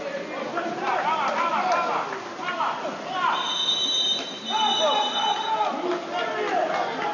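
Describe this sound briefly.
A referee's whistle in a water polo match, blown in short, shrill blasts.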